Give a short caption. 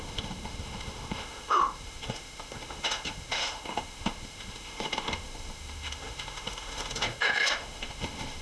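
Small clicks and taps of metal chandelier hardware being handled at the ceiling as the downrod and canopy are fitted.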